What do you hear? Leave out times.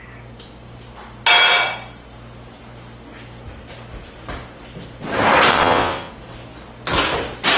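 Kitchen clatter.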